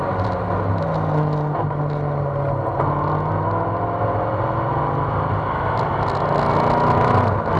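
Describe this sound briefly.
Engine of an open-cockpit sports car heard on board at speed, its pitch rising and falling repeatedly as it accelerates, changes gear and lifts off, with a rush of wind and road noise over the open cockpit.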